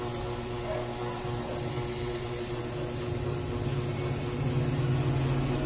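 A steady low mechanical hum, growing a little louder from about three and a half seconds in and easing off near the end.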